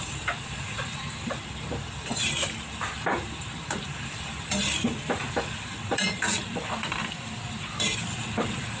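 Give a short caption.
Gulab jamun balls frying in hot oil in a steel pan with a steady sizzle. A perforated metal skimmer clinks and scrapes against the pan at irregular moments as the balls are turned.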